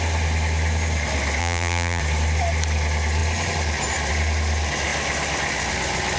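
Built Hummer H1's engine running at low revs as the truck crawls slowly over a log on rock. The low rumble is steady and strong, then drops back about four and a half seconds in.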